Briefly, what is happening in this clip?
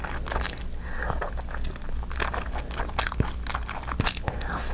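Eating sounds of a person biting and chewing curried meat off the bone: a dense, irregular run of short wet clicks and smacks.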